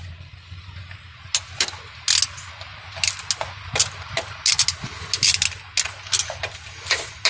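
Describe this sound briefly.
Hand socket ratchet clicking in short irregular runs as the 10 mm bolt holding the crankshaft position sensor is backed out.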